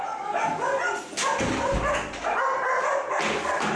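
Dog vocalising in a continuous run of high-pitched yips and whines.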